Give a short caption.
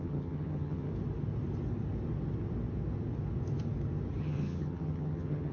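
Airliner cabin noise aboard an Airbus A220-300: a loud, steady low rush of engines and airflow. A faint steady tone sits over it in the first part, and two brief higher-pitched noises stand out later.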